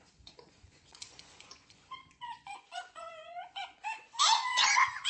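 A child's high-pitched whining squeal gliding up and down, growing louder about halfway through and breaking into squealing giggles near the end.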